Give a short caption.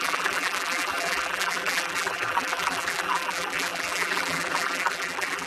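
Audience applauding at a school band concert.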